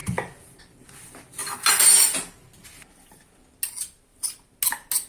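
Kitchen utensils clinking and scraping: a spoon working against a dish, with one longer scrape about two seconds in and a run of short, sharp clinks near the end.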